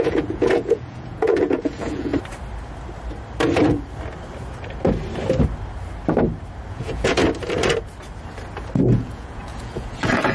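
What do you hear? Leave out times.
Shopping items being loaded into a car's carpeted cargo area: irregular knocks, thuds and short rustling clatters as boxes and plastic storage bins are set down and shifted, over a steady low rumble.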